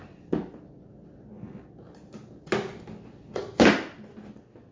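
Cardboard toy box being handled and opened by hand: a few separate scrapes and knocks of cardboard, the loudest a short rasp near the end.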